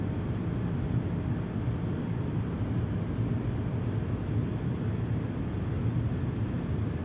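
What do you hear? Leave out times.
NJ Transit double-deck passenger train rolling past along a station platform: a steady rumble of the cars and wheels, mostly low in pitch.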